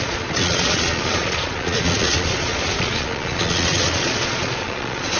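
Fried peanuts rustling and clattering in a plastic colander as they are stirred with a metal spoon to toss them with salt and seasoning, in several bursts, over a faint steady low hum.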